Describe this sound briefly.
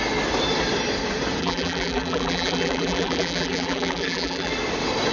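Empty steel coal hopper cars rolling past at track speed: steel wheels clicking over the rail joints in a steady, loud run of rolling noise with no break.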